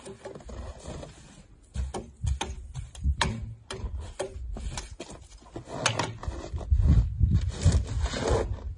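Irregular clicks, knocks and scrapes of a person working over a snow-covered International Harvester T-9 crawler and climbing onto its seat; the engine is not running. Low rumbling bursts grow more frequent in the second half.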